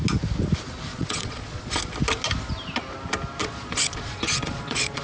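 Hand ratchet wrench clicking in short, uneven strokes while bolts are being loosened.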